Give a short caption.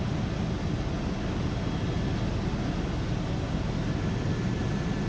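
Helicopter in cruise flight heard from inside the cabin: a loud, steady rumble of engine and rotor with a faint high whine above it.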